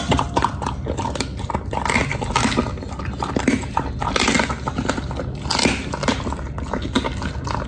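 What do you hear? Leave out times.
Pit bull eating raw duck feet from a stainless steel bowl: chewing with sharp clicks and knocks against the bowl.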